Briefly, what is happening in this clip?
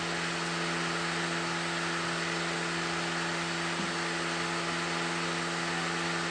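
Steady low hum made of several constant tones over an even hiss, unchanging throughout; no brush or other sounds stand out.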